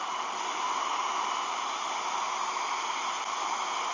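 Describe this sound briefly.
Hair dryer running steadily, blowing hot air, with a faint high whine over the rush of air.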